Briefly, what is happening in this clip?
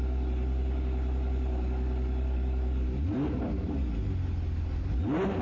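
Porsche 992 GT3's 4.0-litre flat-six, fitted with a Soul Performance Competition valved exhaust, being blipped with the car standing.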